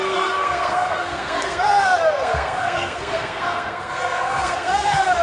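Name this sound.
ring bell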